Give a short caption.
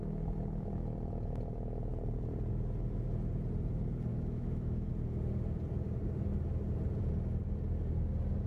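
Light aircraft's piston engine and propeller running at high power, heard from inside the cockpit during the takeoff roll and climb-out.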